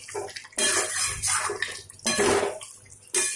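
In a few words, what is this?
spatula in pan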